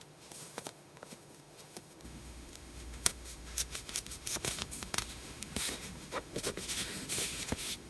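Paper envelopes being handled: soft rustling and small clicks of paper, beginning about two and a half seconds in after near silence.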